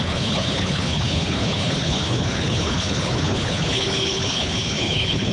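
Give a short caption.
Floodwater rushing through the open crest gates of a dam spillway: a loud, steady rushing noise.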